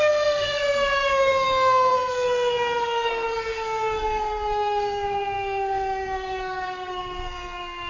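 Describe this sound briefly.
Federal Signal 2001-130 outdoor warning siren winding down, one long tone whose pitch falls steadily and slowly while it gets quieter. Its rotator is broken, so the horn stays fixed and the tone carries no swells from rotation.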